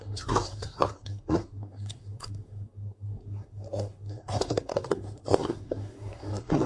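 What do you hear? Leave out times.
Close-up crunching and chewing of frozen ice sticks.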